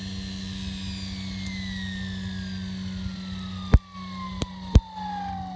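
Tow winch under full line tension: a steady engine hum, with a high whine that starts suddenly and falls slowly in pitch throughout. Several sharp knocks come in the second half.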